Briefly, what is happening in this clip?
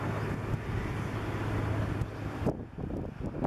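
Mi-8-type transport helicopter flying past.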